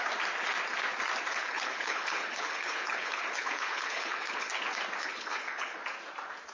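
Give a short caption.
Audience applauding, a dense patter of many hands clapping with individual sharp claps standing out.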